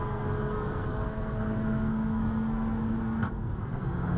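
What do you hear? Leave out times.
Seat Leon Cupra 280 ST's turbocharged 2.0-litre four-cylinder with a custom exhaust, heard from inside the cabin under full-throttle acceleration at high speed.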